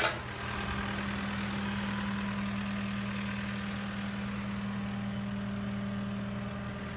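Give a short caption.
John Deere 317G compact track loader's turbocharged diesel engine running steadily at idle.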